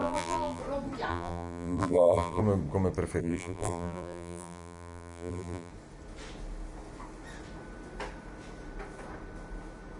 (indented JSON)
{
  "title": "In copisteria, h 10,30 25/01/2010",
  "description": "Copisteria, (romanlux) (edirol r-09hr)",
  "latitude": "38.11",
  "longitude": "13.36",
  "altitude": "27",
  "timezone": "Europe/Berlin"
}